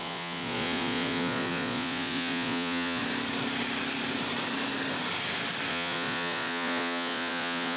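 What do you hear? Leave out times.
A 1600 psi electric pressure washer running, its water jet hissing against wooden deck stairs over the steady hum of the electric motor and pump.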